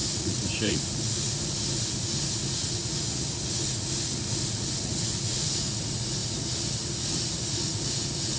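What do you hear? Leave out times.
Airbrush spraying paint in a steady, continuous hiss.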